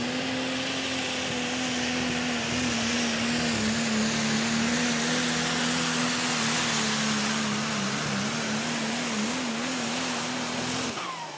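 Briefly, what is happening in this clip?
Diesel pickup truck engine running flat out under load while pulling a weight-transfer sled.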